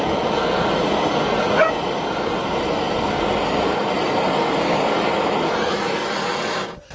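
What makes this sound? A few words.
gas torch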